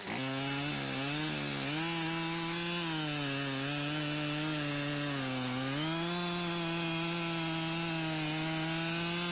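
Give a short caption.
Husqvarna chainsaw at full throttle cutting into a willow log, its pitch dipping briefly under load a couple of times.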